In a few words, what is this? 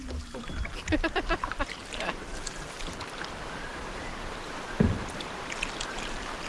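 stream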